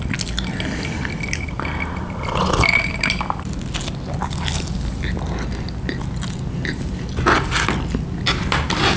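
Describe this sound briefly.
A person biting and chewing pizza close to the microphone.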